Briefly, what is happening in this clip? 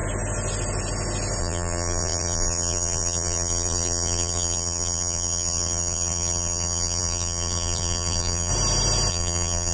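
An 8-inch bench grinder running, its motor humming steadily while a metal piece is worked against the spinning non-woven polishing mop.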